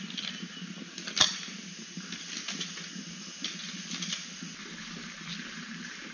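A sharp click about one and a half seconds in, followed by several lighter clicks and ticks over a steady high-pitched hiss.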